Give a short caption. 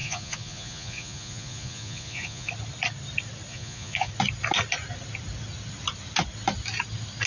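Irregular small clicks and taps of hands working plastic parts on a Husqvarna 324L string trimmer, fitting the fuel lines and the grommet into the fuel tank under the new carburetor. A steady high drone of insects runs underneath.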